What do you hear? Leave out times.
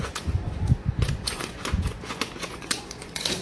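Plastic pouch of frozen rice soup crinkling and crackling as it is cut with scissors and handled.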